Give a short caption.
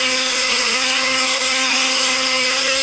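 Electric mixer-grinder running steadily, its small stainless-steel dry-grinding jar milling whole spices such as fenugreek, cumin, fennel, coriander and dried red chillies into masala powder. A steady motor whine sits over the hiss of the grinding spices.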